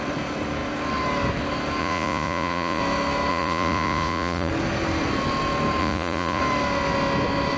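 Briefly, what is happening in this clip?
An engine running steadily.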